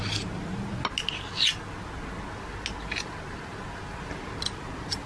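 A metal spoon clicking and scraping against a wire whisk and the rim of a bowl as margarine is scraped off it: a quick run of clicks about a second in, then a few lighter taps.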